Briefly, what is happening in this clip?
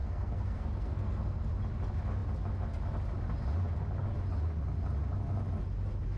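A race car's engine running at low speed, heard close up from its hood.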